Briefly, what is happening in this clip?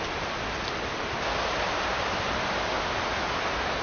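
Steady rushing of running water from a forest stream, an even hiss with a couple of faint ticks.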